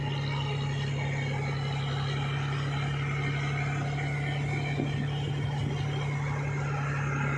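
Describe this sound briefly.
A fishing boat's engine running steadily under the load of towing a broken-down boat, a constant low hum that holds the same pitch throughout.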